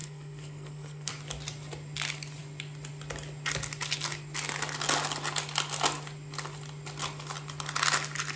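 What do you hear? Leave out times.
Baking paper crinkling and rustling in irregular spurts as hands press and spread soft yeast dough out to the edge of a paper-lined round baking tray, with small clicks and taps; a steady low hum runs underneath.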